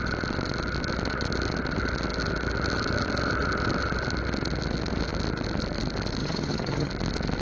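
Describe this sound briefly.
Yamaha Lagenda 115Z motorcycle's small single-cylinder four-stroke engine running steadily on the move, with a constant high whine that swells a little now and then over road and wind noise.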